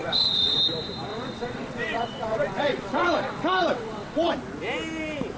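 Shouted calls from several voices across an open lacrosse field, none clear enough to make out, with a brief high steady tone about half a second in.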